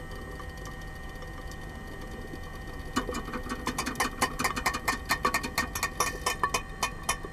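Underwater hockey sticks clacking against the puck and the pool floor in a scrum, heard underwater. A dense run of sharp clicks starts about three seconds in and thins out near the end, over a steady background hum.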